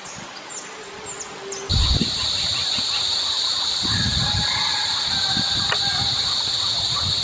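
A few faint, quick high chirps, then, about one and a half seconds in, a steady high-pitched insect drone sets in and holds, with scattered low rumbling thumps and one sharp click.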